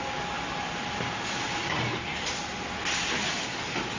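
Shrink-film packaging machine running as it wraps a pack of water bottles: a steady mechanical hum with a faint steady tone, a sharp knock about two seconds in, and a short burst of hissing about three seconds in.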